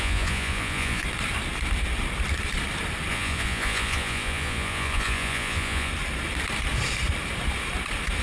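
Speed skates gliding over ice, with sharp clicks of the blades roughly once or twice a second as the skaters stroke, over a low rumble of air rushing past the moving microphone.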